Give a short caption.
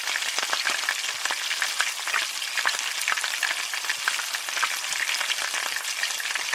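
Food sizzling and crackling as it fries in hot oil in a wok.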